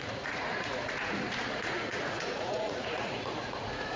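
Background hubbub of a gymnastics hall: indistinct voices with scattered sharp knocks and clicks.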